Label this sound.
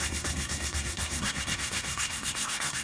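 sandpaper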